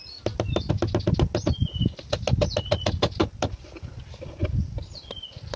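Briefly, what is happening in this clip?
Claw hammer tapping a small metal bag clasp into place on a wooden board.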